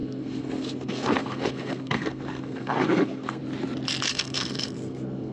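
Irregular rustling, scraping and clicks as a freshly caught skipjack herring is handled and worked off a crankbait's treble hooks with pliers, over a steady low hum.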